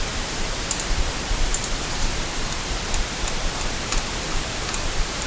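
Scattered faint clicks, roughly one a second, from a computer being operated to open a fresh page, over a steady hiss and low mains hum.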